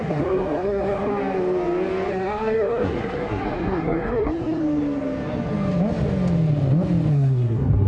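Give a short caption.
Racing sidecar engines revving hard and changing gear as several outfits pass one after another, their pitch rising and falling over and over.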